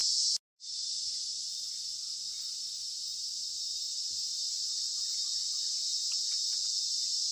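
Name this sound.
insects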